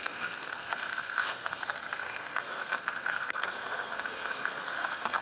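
Pembroke Welsh corgi puppies moving about: faint shuffling with scattered light taps and clicks, one sharper click about three seconds in.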